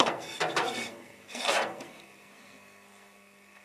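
Three rasping scrapes from a hand handling the metal smoke-generator tube in the first two seconds, over the steady low hum of the small air compressor that blows the smoke through the pipe into the smoker.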